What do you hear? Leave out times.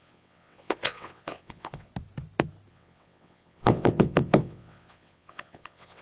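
Red casting sand being packed and rammed into a wooden moulding flask: several bursts of rustling and rapid knocking.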